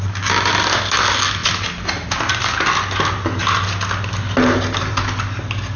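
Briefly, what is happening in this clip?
Foam-board puzzle pieces being handled, pressed and slotted into a paper-foam model house: faint scattered taps, clicks and scraping rustles, over a low steady hum.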